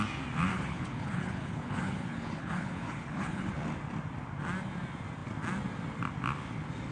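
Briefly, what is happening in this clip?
Dirt bike engines at a motocross track.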